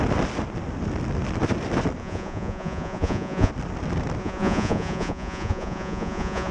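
Racing stand-up jet ski running at speed, its engine noise mixed with heavy wind buffeting on the microphone and water spray off the hull, with irregular slaps as it crosses the chop.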